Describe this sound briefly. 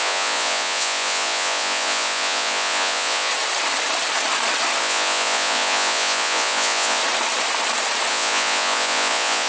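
Heavy rain falling steadily, a dense even hiss with scattered patter of drops.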